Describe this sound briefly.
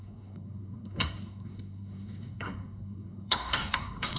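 Hand tools working on a generator rotor's through-bolt: a socket wrench and extension clinking and knocking against the bolt.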